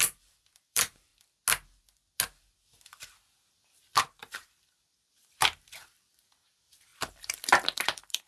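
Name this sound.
slime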